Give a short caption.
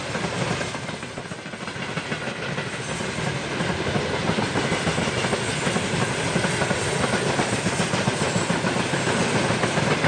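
Freight train of open-top gondola wagons rolling past at close range, the steady rumble and clatter of its wheels on the rails.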